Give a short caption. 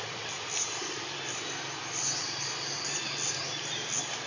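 Outdoor ambience.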